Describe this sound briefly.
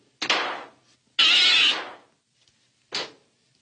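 A cat meowing over and over, about a dozen meows, some short and some drawn out and wavering in pitch.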